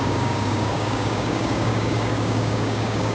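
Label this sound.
outboard motor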